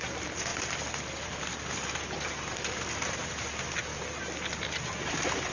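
A large flock of domestic pigeons crowding together at feeding time, cooing, with many short, scattered clicks among them.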